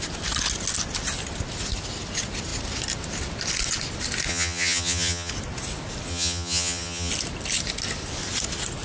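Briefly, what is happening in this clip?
Pinecones handled and scratched up close: dry scales crackling, with many scattered sharp clicks and short scratchy rustles.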